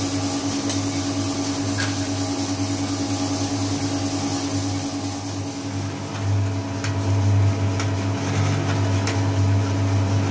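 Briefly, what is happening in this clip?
Small drum coffee roaster running: a steady motor and fan hum.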